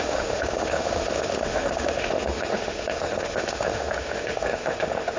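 Soup broth boiling in an aluminium pot of noodles and fish balls, with a steady stream of many small bubbles popping.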